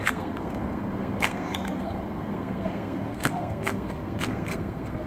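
GAN Monster Go 3x3 magnetic speedcube being turned by hand: scattered, irregular sharp clicks as its layers are twisted.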